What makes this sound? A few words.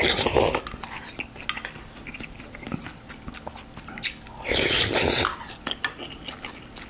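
slurping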